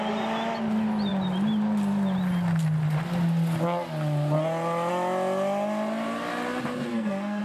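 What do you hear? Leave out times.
Rally car engine driven hard as the car comes up to the bend, passes and pulls away.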